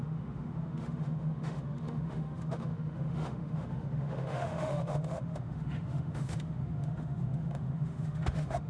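Knife cutting through a granule-surfaced roofing sheet: irregular scraping and crackling strokes as the blade drags through the mineral granules, the longest scrape about halfway through. A steady low hum runs underneath.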